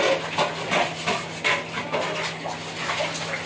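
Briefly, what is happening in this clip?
Irregular clatter of hard objects clinking and knocking together as they are handled.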